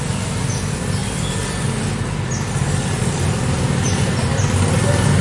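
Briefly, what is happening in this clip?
A motor engine running and steadily growing louder, as of a vehicle drawing near.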